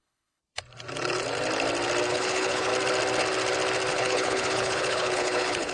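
Old film projector running: a fast, even mechanical clatter with a motor hum that rises in pitch as it comes up to speed, starting with a click about half a second in. A sharp click comes near the end.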